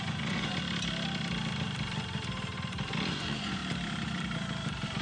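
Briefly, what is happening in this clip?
Yamaha RX100's single-cylinder two-stroke engine running, with the throttle blipped several times so the pitch rises and falls again.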